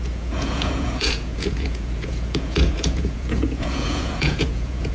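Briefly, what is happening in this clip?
Sharp metal clicks and soft scraping of a small bent metal tool picking at a ground-down handle rivet and its washer on a Spyderco Manix2 Lightweight knife.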